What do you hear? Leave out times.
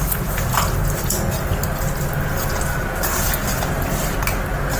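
Hands squeezing and rubbing a wet marinade into raw chicken pieces in a steel bowl: faint squishing.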